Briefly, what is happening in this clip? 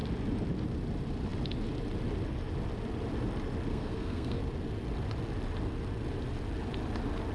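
Wind buffeting the microphone of a camera mounted on a moving bicycle, a steady, loud low rumble.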